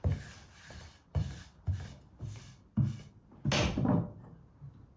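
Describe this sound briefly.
A long, thin wooden rolling pin rolling out dough on a floured wooden board: repeated short scraping and knocking strokes of wood on wood.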